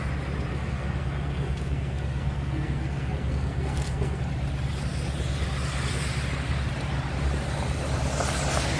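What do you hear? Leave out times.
Orion VII 3G diesel bus idling at a stop, a steady low engine rumble.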